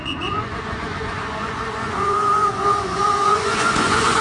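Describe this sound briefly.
Student formula race car's engine running as the car approaches, its pitch wavering with the throttle and growing louder.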